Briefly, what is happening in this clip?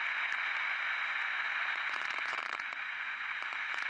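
Steady static hiss from a 1967 Zenith Royal 51 transistor radio's speaker.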